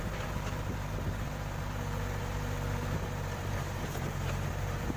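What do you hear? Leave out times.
Case Super K backhoe loader's diesel engine running steadily, heard close from the operator's seat, with a fainter whine that dips in pitch now and then as the backhoe arm is worked.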